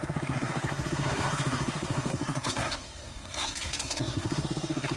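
A small engine running with a fast, even, low pulse. It cuts out about three seconds in and picks up again about a second later.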